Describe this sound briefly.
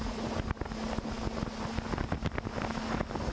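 Hexacopter drone's motors and propellers humming at a steady pitch, picked up by cameras mounted on the drone, with wind buffeting the microphones.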